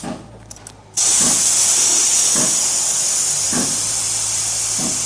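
Air hissing hard at a motorbike tyre, starting suddenly about a second in and slowly fading, as the tyre is deflated or re-pumped to reseat a bulging bead. Faint knocks come about once a second under it.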